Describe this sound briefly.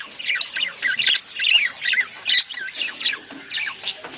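Budgerigars chattering and squawking: a dense, unbroken stream of quick high chirps and squawks.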